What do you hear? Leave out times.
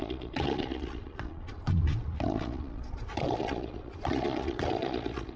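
Padel ball struck back and forth with padel rackets in a rally.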